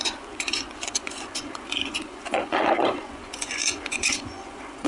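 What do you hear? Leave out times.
Cat brand slate pencils handled with bare fingers: many small crisp clicks, taps and scratches as the sticks are rubbed, crumbled and knocked together.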